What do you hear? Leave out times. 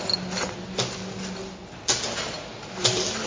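Irregular knocks and clinks of steel parts being handled and fitted together on a wooden workbench, with dozens of separate hits spaced unevenly.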